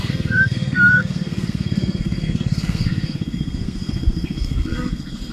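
A small engine running with a fast, even pulse, slowly fading. Two short high whistles sound about half a second in.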